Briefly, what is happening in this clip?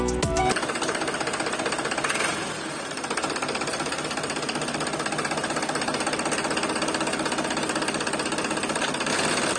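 A tractor engine running steadily with a fast, even knock.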